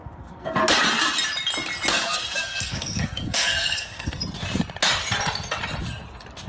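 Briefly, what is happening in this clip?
Sledgehammer smashing a porcelain toilet.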